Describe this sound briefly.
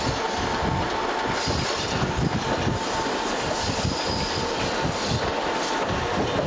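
Passenger train rolling along the track, heard from inside the coach: a steady rumble with clatter from the wheels and rails.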